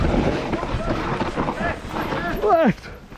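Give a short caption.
Mountain bike descending a dirt forest singletrack: continuous tyre and trail noise with the bike rattling over the rough ground, and wind buffeting the camera microphone.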